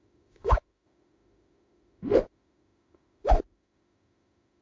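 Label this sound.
cardboard box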